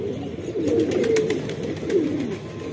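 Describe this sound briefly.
Domestic pigeons cooing, several birds at once, their calls overlapping and rising and falling in pitch.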